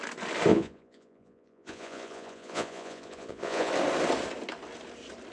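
Plastic bags and a foil-lined thermal liner crinkling and rustling as packing is lifted out of a cardboard shipping box. The rustling comes in two spells with a short pause between them and a sharp click in the second spell.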